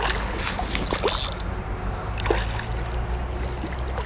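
Water sloshing and swirling as a spearfisher moves in the water, with scattered small clicks and a short, bright hiss of bubbles about a second in.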